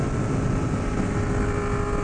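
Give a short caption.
Ducati Monster 821's Testastretta L-twin engine running at a steady cruising speed with wind rushing past.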